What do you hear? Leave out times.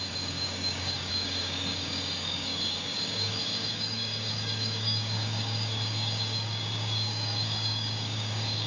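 Haas VF-5/50 vertical machining center powered up and running, giving a steady high whine over a hiss.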